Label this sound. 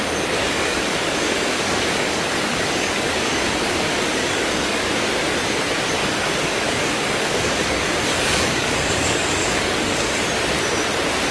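tent fabric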